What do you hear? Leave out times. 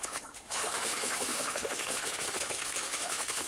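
Water splashing and sloshing in a basin as a hand scrubs a muddy plastic toy under the surface.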